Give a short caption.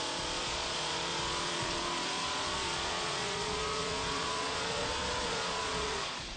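355 cubic-inch Chevrolet small-block V8 dirt-track racing engine running hard on an engine dynamometer, its pitch climbing slowly through a pull.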